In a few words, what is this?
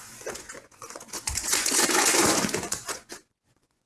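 foil wrapper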